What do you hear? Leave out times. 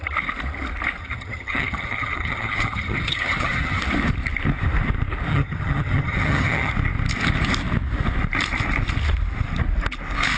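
Sea water rushing and splashing around a surfboard, heard through a board-mounted GoPro camera, with a rumble of wind and water on the microphone.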